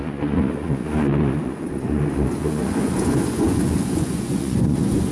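Loud, low, rolling thunder rumbling through heavy rain, easing slightly near the end.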